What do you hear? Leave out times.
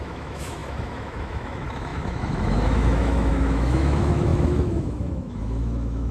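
Caterpillar C15 diesel engine of a Peterbilt 357 truck driving at low speed, its pitch rising and falling as it pulls away and eases off, loudest as the truck passes close.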